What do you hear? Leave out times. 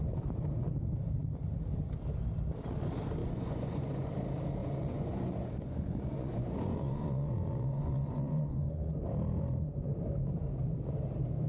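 KTM adventure motorcycle's engine running steadily at riding speed, with wind noise on the microphone and a few brief lulls.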